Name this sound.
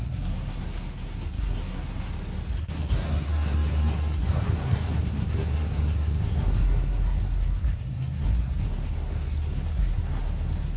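car engine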